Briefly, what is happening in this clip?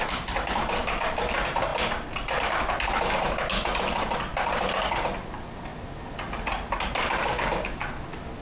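Computer keyboard being typed on in fast, dense runs of keystrokes.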